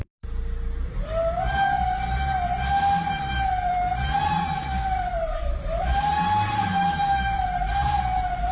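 A loud, steady high whine from a stationary car with its engine running, over the low running of the engine. The whine wavers slightly in pitch, sags once about five and a half seconds in and comes back. It stops abruptly about half a second before the end.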